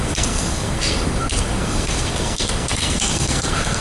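Computer keyboard typing, faint: irregular, scattered keystrokes.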